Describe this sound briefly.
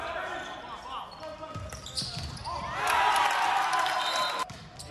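Indoor volleyball play: players' voices calling and shouting on court, with repeated thumps of the ball being hit and landing on the hardwood floor.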